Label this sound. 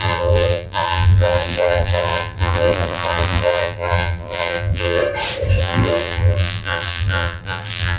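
hairbrush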